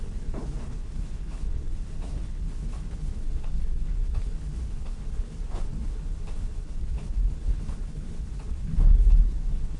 Soundscapes > Indoors
Indoor mic comparison : Rycote OM-08 vs Clippy EM272 – OM-08 version. For my friend Nico and all of you who might be interested, here is a microphone comparison between Rycote OM-08 and Micbooster Clippy EM272. This is the OM-08 version, recorded in a quiet bedroom of a modern flat, with double glazing windows, while kids were running upstairs,. The pulse noise is a Maneki Neko (Japanese cat doll moving its arms, symbolizing good fortune in several Asian cultures). Mics were placed about 36cm apart. Recorded with zoom H5Studio at its full gain.